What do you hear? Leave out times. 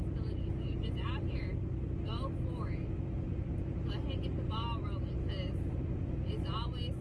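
Steady low drone of a semi-truck's engine heard inside the cab, with a woman's voice over it.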